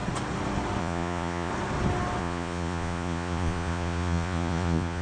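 Steady rumble of passing vehicle traffic, with a few faint steady tones in the first half.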